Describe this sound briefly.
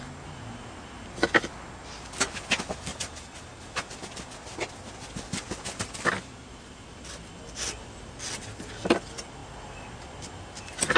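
Scattered light taps and knocks of a softwood board being handled, turned on edge and set down on a wooden workbench, with the scratch of a mechanical pencil drawing along its edges.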